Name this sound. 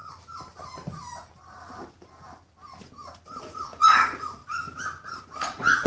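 puppy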